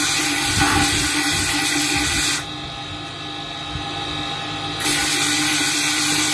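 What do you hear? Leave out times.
Electric spindle of a water-cooled gemstone bead-grinding machine running with a steady hum.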